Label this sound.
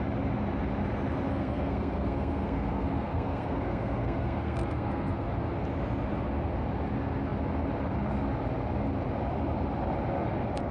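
helicopter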